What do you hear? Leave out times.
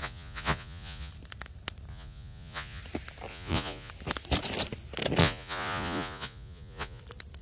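Wood campfire crackling, with irregular sharp pops and snaps throughout.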